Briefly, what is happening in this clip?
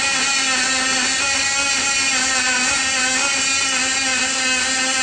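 Robotic MIG welding arc running steadily on an aluminium radiator seam: a continuous buzz with a clear, even pitch.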